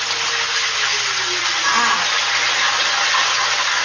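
Fish frying in hot oil in a pan: a steady sizzle.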